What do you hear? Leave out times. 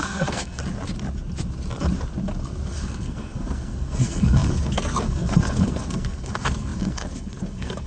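Inside the cabin of a 4x4 driving along a rutted dirt track: a steady low rumble from the engine and tyres, with frequent knocks and rattles as the vehicle bounces over the ruts.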